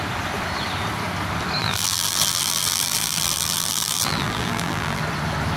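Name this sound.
hiss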